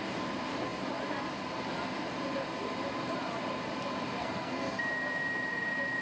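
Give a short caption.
Stockholm metro C15 train running slowly along a station platform: a steady rumble and hum.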